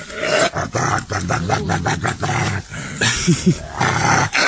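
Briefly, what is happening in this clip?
A husky vocalizing in an irregular run of rough, grumbling sounds that keep breaking off and starting again.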